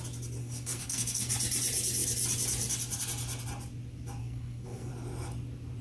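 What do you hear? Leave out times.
Red Sharpie felt-tip marker scratching on paper in quick back-and-forth strokes as a star is coloured in, coming in several spells with short pauses between.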